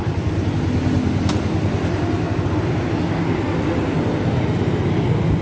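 Engines of a group of big motorcycles idling together: a low, steady rumble, with a single short click about a second in.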